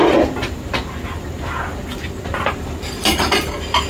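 Light knocks and clinks of dishes and utensils being handled, irregular and scattered, the sharpest right at the start, over a low steady hum.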